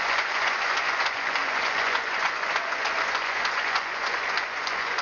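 Church congregation applauding: many hands clapping in a dense, steady round of applause.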